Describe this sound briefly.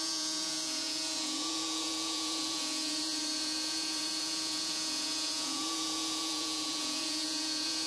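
DeWalt DWP-611 trim router, at speed setting 2, running as the spindle of an X-Carve CNC machine. Its 1/8-inch carbide two-flute endmill is dry-cutting a roughing pass in 6061 aluminum, a steady high whine with cutting hiss.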